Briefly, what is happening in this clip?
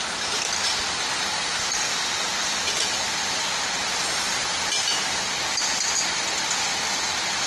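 Three-side bottle labeling machine running with a steady mechanical whir, glass bottles clinking against each other and the rails now and then as they ride the conveyor.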